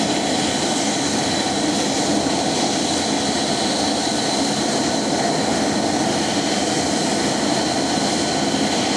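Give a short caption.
Boeing 737-200's Pratt & Whitney JT8D turbofan engines running at idle.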